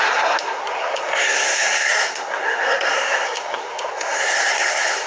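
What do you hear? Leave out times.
A walker's heavy breathing while climbing a grassy hill, about six deep breaths in and out, with faint ticks between them.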